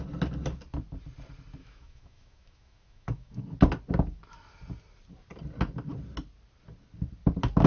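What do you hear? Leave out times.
Repeated metal knocks and clunks as a Land Rover TD5 starter motor is handled and set down on a workbench, coming in three bouts.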